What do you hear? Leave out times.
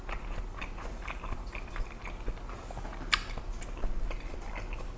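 Close-up chewing of a large steamed dumpling: wet mouth clicks and smacks.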